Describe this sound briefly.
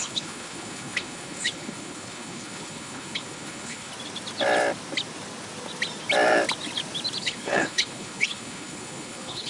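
Mother hen clucking to her chicks.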